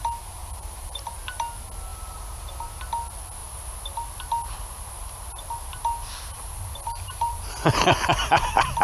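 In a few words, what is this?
transmitter beeper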